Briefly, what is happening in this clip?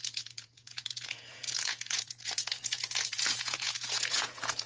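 A foil Pokémon trading card booster pack being torn open and crinkled in the hands: a dense, irregular run of crackles and rips.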